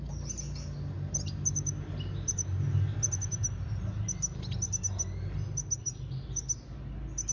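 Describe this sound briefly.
Small cage finches chirping and twittering: many short, sharp high calls in quick runs, with softer warbling notes between them, over a low steady hum.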